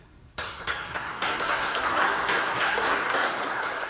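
Audience applauding: many hands clapping, starting suddenly about half a second in and holding steady.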